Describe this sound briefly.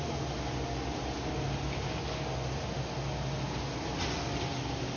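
Cabin sound of a 2012 Gillig Advantage low-floor transit bus under way: a steady engine and drivetrain drone over road noise, with a few faint rattles.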